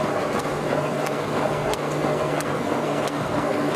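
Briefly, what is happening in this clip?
Automatic welded wire mesh machine running: a steady hum and machine noise.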